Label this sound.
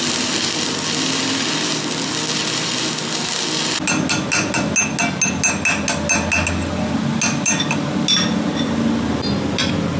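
hammer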